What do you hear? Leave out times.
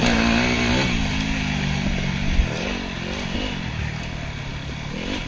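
Enduro motorcycle engine revving up and down continuously as the bike is ridden along an off-road course.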